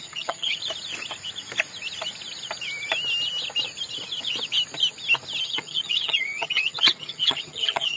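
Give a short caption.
A flock of young native chickens peeping continuously: many short, high, falling peeps overlapping one another. Occasional sharp taps are mixed in.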